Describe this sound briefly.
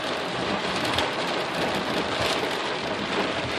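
Heavy rain drumming on a vehicle's roof and windshield, heard from inside the cab: a dense, steady patter with scattered louder hits.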